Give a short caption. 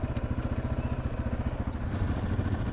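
Yamaha Raptor 700R sport quad's single-cylinder engine running steadily at low revs, close to idle, heard from the rider's seat.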